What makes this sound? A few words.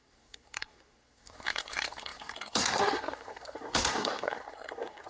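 shotgun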